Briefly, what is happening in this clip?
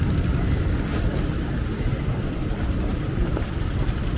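Street traffic: vehicle engines running with a steady low rumble and a faint steady hum under it, a few light clicks on top.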